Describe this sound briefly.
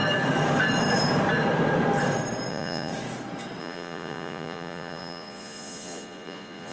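NJ Transit ALP-46A electric locomotive passing close, its drive giving off a whine of several steady tones over the rumble.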